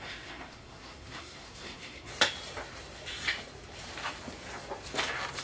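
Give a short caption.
Small scattered knocks, taps and rustles of people handling papers and pens at a meeting table, over a steady low electrical hum.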